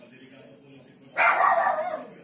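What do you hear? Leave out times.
A dog barking loudly several times.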